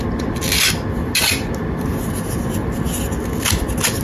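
3D-printed plastic parts scraping and clicking against each other as a printed rocket flame piece is pushed through a printed rocket body: about five brief, faint scrapes, the loudest a second in.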